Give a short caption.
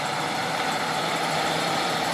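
Class 142 Pacer diesel railbus running in on the rails.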